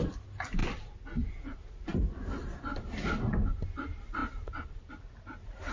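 German Shepherd panting with her mouth open, quick short breaths at about two to three a second, mixed with a few soft low thumps, the loudest about three and a half seconds in.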